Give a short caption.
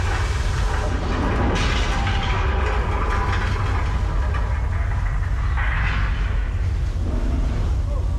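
Staged earthquake effect on a studio-tour set.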